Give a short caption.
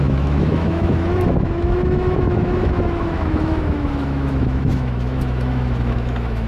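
Off-road 4x4's engine running at low speed over rough ground.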